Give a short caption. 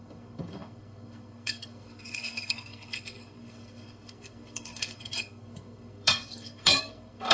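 Metal clinks, clanks and scraping of a meat grinder's steel head parts (locking ring, cutting plate and cross knife) being unscrewed, handled and set down while the plate is swapped for the coarse screen.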